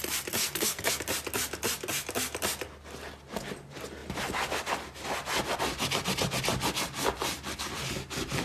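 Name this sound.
rubbing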